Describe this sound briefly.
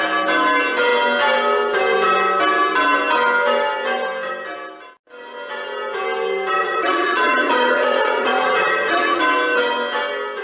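Change ringing on St Mary's church bells, rung full circle from ropes: a rapid, steady succession of overlapping bell strikes.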